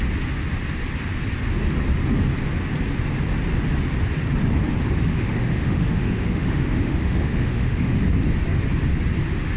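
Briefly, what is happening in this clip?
Thunderstorm.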